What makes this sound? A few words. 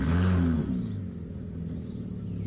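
truck engine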